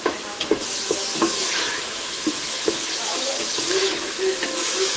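Meat and well-browned onions frying in an oiled pan, sizzling steadily, with the repeated clicks and scrapes of a utensil stirring them against the pan.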